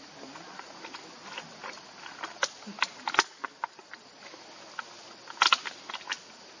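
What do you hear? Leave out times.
Insects keep up one steady, high-pitched note throughout.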